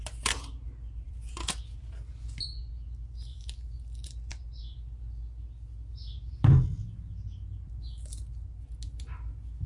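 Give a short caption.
Hands unclamping and opening a silicone lure mold: rubber bands coming off the wooden clamp boards.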